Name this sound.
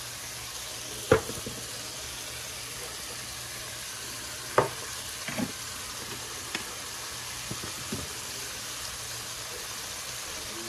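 frying meat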